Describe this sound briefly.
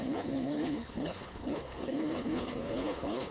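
Dirt bike engine under hard riding, its revs climbing and dropping over and over as the throttle is worked.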